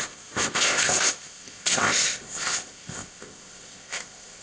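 A few short scrapes and clicks from a utility knife and a cut plastic sheet being handled on a wooden tabletop, clustered about one and two seconds in.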